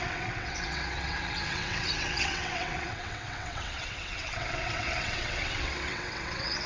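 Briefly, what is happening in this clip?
Go-kart's motor heard from on board while it laps.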